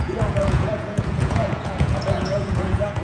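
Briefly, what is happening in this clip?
Basketballs bouncing on a gym floor: many irregular thuds, several balls at once, under background chatter.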